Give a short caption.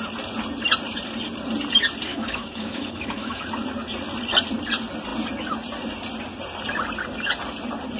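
Budgerigars in an aviary giving scattered short chirps, with a few sharper calls or clicks standing out, over a steady background hiss.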